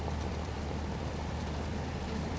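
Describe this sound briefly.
Cessna 172's piston engine and propeller heard from inside the cabin, running steadily at low power.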